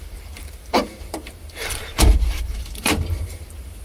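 Rusty dash switches in a derelict Hitachi UH123 excavator cab being worked by hand: a few sharp clicks and knocks, the loudest about a second in and near three seconds in, with low handling rumble between.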